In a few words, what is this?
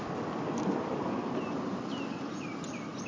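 bird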